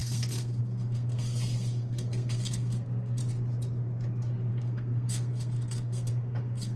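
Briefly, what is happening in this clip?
Light clicks and rustling from a tape measure being pulled out and handled, over a steady low hum.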